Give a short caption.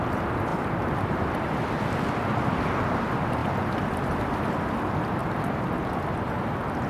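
Steady rushing outdoor noise with no distinct events and no gull calls.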